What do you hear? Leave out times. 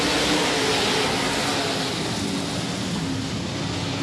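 A pack of dirt late model race cars under power around the track, their V8 engines running together in a loud, continuous drone.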